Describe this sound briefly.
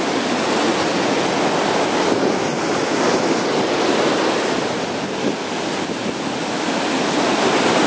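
Ocean surf breaking and washing up the beach.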